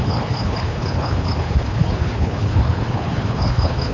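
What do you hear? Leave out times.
A chirping insect.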